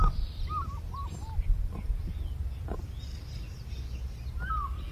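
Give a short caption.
Plains zebra grazing close by: irregular crisp tearing and munching of grass as it crops and chews.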